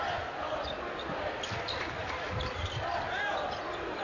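Arena crowd noise during live play of a college basketball game, with faint knocks of the ball being dribbled on the hardwood court.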